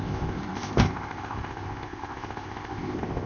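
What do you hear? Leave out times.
Small electric gear motor of a homemade toy tractor running steadily with a constant whine, broken by a few sharp clicks.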